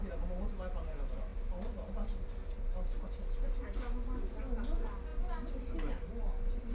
In the restaurant, Traffic Sound, Binaural recording, Zoom H6+ Soundman OKM II